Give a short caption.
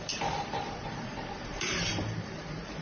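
Metal tongs clinking and scraping against a pot while turning grape leaves in hot water: scattered sharp clinks.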